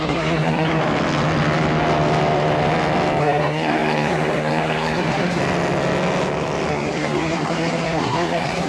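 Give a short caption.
Several racing kart engines on a dirt track, their pitch rising and falling as the karts accelerate and lift off through the corners.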